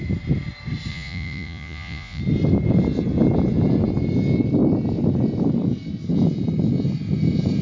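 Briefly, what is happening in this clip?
Radio-controlled scale CV-22 Osprey tiltrotor model flying overhead: a steady high whine from its rotors that drifts slightly in pitch as it passes.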